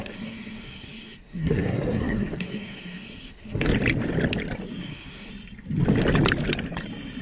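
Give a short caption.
Scuba diver breathing through a regulator underwater, each breath ending in a loud burst of exhaled bubbles that gurgles out and trails off.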